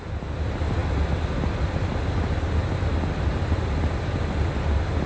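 Airbus airliner's engines running at idle, heard inside the cabin as a steady low rumble with a broad hiss that grows a little louder about half a second in.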